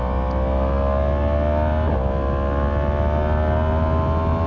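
Yamaha MT-10's crossplane inline-four engine pulling under way, its pitch climbing slowly and steadily, with two brief breaks in the note. A steady low wind rumble on the microphone runs underneath.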